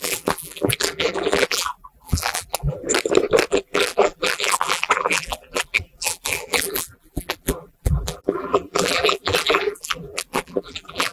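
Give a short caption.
Close-miked crunching and chewing of coated ice cream bars: the hard chocolate shell cracks between the teeth in dense runs of sharp crackles, broken by a few short pauses.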